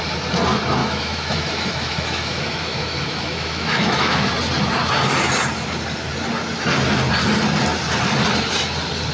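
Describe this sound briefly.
Heavy diesel engine of a Volvo excavator running steadily, with several loud bursts of broken rock clattering and grinding as the excavator loads stone into a steel dump-truck body. The loudest burst comes just as the bucket empties over the truck.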